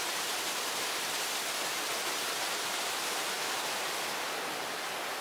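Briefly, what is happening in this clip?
Whitewater of a river's waterfall and rapids rushing steadily, a little louder at times.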